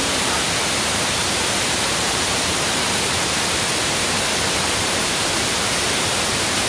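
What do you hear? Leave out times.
Mountain waterfall: a steady, unbroken rush of falling water, even from deep to high pitches.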